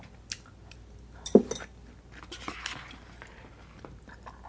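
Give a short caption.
Close-up eating sounds: chewing, with scattered sharp clicks and a few ringing clinks of metal chopsticks and spoon against ceramic bowls.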